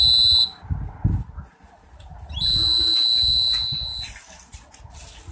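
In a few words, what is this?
alarm buzzer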